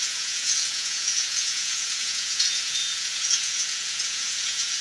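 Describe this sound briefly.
Sliced cabbage, carrot, capsicum and onion frying in oil in a non-stick pan while boiled noodles are tipped in on top: a steady sizzling hiss with scattered light crackles.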